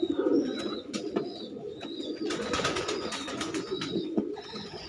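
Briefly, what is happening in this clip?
Domestic pigeons cooing again and again in low phrases, with short high chirps repeating over them.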